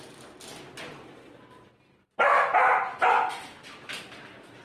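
Dog barking three times in quick succession, loud and sharp, about halfway through.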